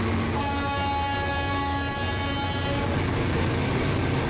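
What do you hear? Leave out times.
Diesel-electric locomotives of a loaded freight train passing close by, their engines droning steadily.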